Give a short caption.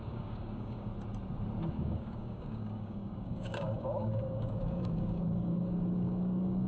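Mercedes-AMG C63's engine heard from inside the cabin under hard acceleration on track.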